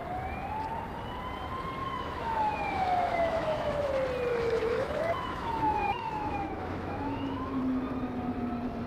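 Police car sirens wailing, two or more overlapping, their pitch slowly rising and falling over a steady wash of street noise.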